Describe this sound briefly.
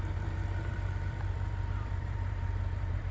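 Audi RS5's 4.2-litre naturally aspirated V8 idling steadily.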